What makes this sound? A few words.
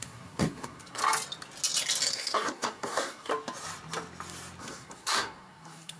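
fuel pouring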